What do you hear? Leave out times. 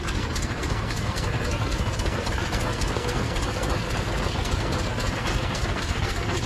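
Vintage vertical stationary engine with twin spoked flywheels, running steadily at idle with an even, rapid beat.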